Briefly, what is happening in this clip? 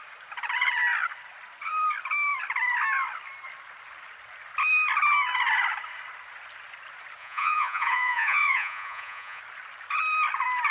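Cranes calling.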